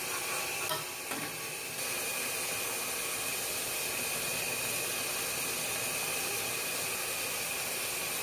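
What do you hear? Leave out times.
Coconut-milk sauce cooking in a wok: a steady sizzling hiss, with occasional sharp clicks and scrapes of a metal spatula against the wok.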